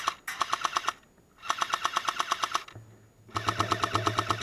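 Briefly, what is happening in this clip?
Airsoft M60 machine gun firing full-auto in five bursts, each a rapid rattle of shots.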